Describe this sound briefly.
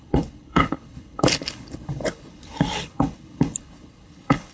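A knife chopping a bunch of fresh green herbs.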